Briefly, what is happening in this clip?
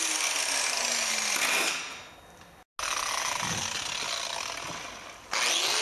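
Angle grinder grinding a steel power-hammer die clamped in a vise; the motor's whine sags in pitch as it is pressed into the work.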